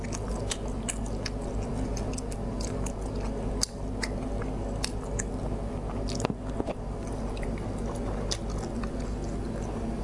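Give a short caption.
Close-miked eating sounds: chewing, biting and wet mouth noises with scattered small clicks and crunches as food is picked apart by hand and eaten, over a steady low hum.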